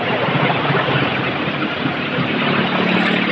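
Steady wind and road noise from riding a bicycle, with a motor vehicle's engine hum coming up and strongest in the last second or so.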